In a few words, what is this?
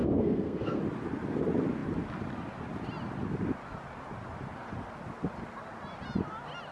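wind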